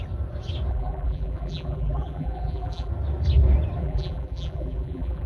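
Black-winged kite chicks giving short, high-pitched begging cheeps, about one a second, while the parent feeds them in the nest, over a steady low rumble.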